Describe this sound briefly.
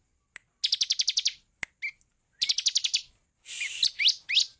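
Bar-winged prinia (ciblek) singing.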